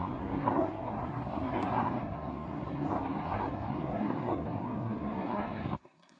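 Loud, steady engine drone with a low hum at an unchanging pitch. It starts suddenly just after the beginning and cuts off abruptly near the end.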